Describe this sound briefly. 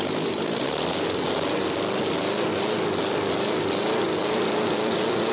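Home-built inline-six engine, made from two Lada 2101 four-cylinder engines, running on a test stand with all six cylinders firing.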